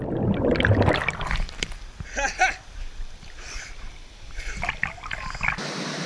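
Water churning and splashing around an action camera carried into a deep pool by a jumping swimmer: muffled underwater turbulence, then splashing swim strokes at the surface with a few brief vocal sounds. About five seconds in it cuts to the steady rush of a small waterfall.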